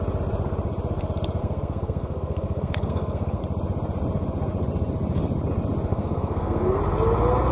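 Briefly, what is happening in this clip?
Diesel engine of a small flatbed truck hauling a tracked combine harvester, running steadily under load.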